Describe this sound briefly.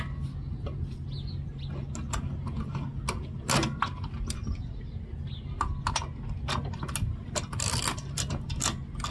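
Ratchet wrench clicking in quick runs as the wheel nuts are worked off, with scattered tool clicks and knocks. Under it a steady low hum runs.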